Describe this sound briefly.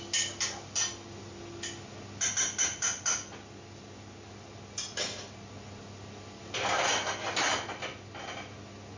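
A utensil knocking and scraping against a metal sauté pan while onion is stirred in butter, in several quick runs of clinks. A steady hum from the kitchen extraction runs underneath.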